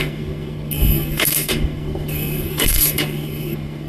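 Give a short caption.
MIG welder tack-welding thin sheet steel.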